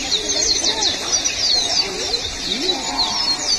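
Many birds chirping at once: a faint, dense chorus of quick, high, falling chirps, with lower calls sliding up and down beneath them.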